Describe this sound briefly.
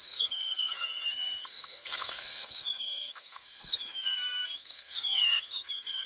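Ryobi trim router running at full speed and cutting into a wooden board, its high whine dipping in pitch over and over as the bit takes load and climbing back as it eases off.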